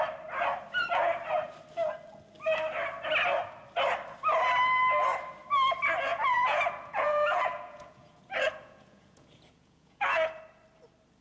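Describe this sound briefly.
A pack of six beagles baying together on a rabbit hunt, many overlapping voices.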